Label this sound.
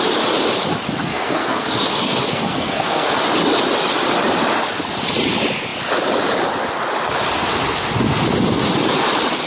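sea waves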